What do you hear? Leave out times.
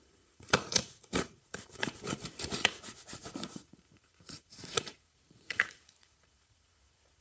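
A folding knife slitting the packing tape along a cardboard box's seam.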